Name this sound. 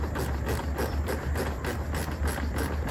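ratchet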